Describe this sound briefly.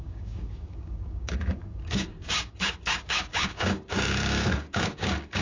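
Cordless impact driver sinking 3.5-inch stainless steel screws through a cedar keel into a wooden decoy body, in many short trigger bursts, with two longer runs at a rising whine. Softer handling knocks come first.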